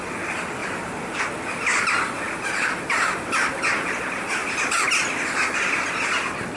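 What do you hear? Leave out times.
Birds calling.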